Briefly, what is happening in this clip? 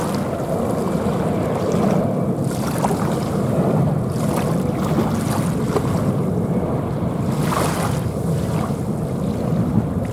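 Engine noise of an Airbus A320-216's CFM56 turbofans climbing out overhead after takeoff.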